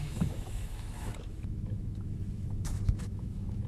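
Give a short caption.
Baitcasting reel on a cast.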